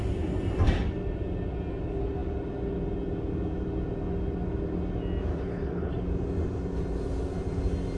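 Sliding passenger doors of a Keikyu 1500 series train car shutting, closing with a thud about a second in. After that comes the stationary car's steady hum.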